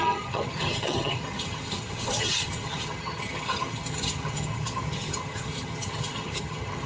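A horn sounding once, loud and steady for about a second, followed by a few light knocks.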